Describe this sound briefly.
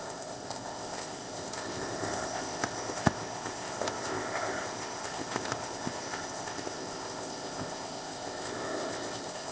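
Aquarium water trickling and circulating steadily, with a low hum underneath.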